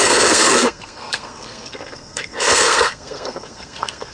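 A person slurping Jjapaghetti noodles loudly, twice: a long slurp about a second long at the start, then a shorter one a little before three seconds in.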